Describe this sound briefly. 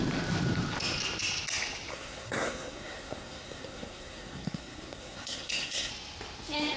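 A loose horse moving about a sand arena.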